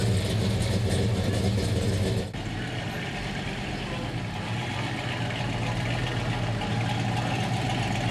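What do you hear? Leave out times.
Engines of classic American cars idling as they roll slowly past one after another, with people talking around them.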